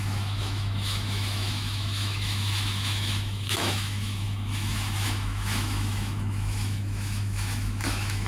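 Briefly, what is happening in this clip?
Clear plastic bags crinkling and rustling as they are handled and pulled open.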